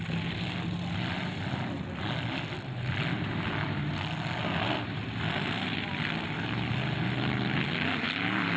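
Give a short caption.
Several demolition derby cars' engines running together in the arena, revving up and down again and again.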